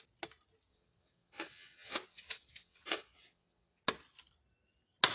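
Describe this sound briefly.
Machete chopping a green bamboo stem.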